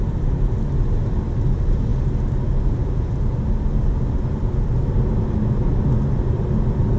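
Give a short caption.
Heard from inside the cabin, a Jeep Compass's 1.5 turbo four-cylinder mild-hybrid engine pulls under acceleration.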